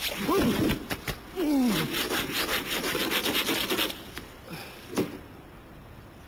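Quick, rhythmic rasping scrapes of a tool on a snow-covered car, running for about two seconds. Just before them comes a man's strained groans.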